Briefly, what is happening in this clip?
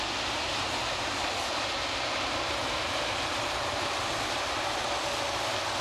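Jet engines of a Boeing 777-200ER running as the airliner rolls out on a wet runway after touchdown: a steady, loud rush of engine noise.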